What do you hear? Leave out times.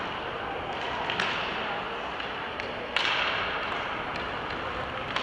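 Ice hockey game on a rink.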